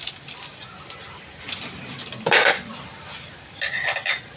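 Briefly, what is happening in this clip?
Metal parts of a brush cutter's cutting head clinking as the steel blade and its fittings are handled and seated by hand.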